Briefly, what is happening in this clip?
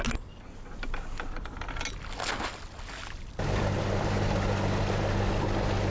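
Irregular metallic clinks and knocks as the mooring line is cast off over the bow fittings.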